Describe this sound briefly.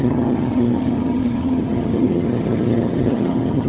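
Jet ski engine running steadily at speed.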